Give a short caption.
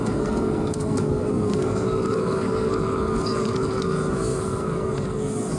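City road traffic heard while riding a bicycle: a steady rumble of car engines and tyre and road noise.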